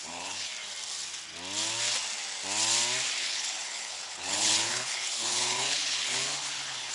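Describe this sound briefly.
Brush cutter's small engine cutting tall brachiaria grass.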